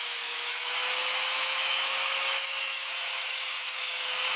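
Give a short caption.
Angle grinder running and cutting into sheet steel: a steady high whine over a loud grinding hiss.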